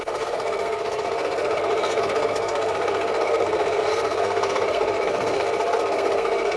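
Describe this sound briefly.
Film projector running: a steady, fast mechanical clatter.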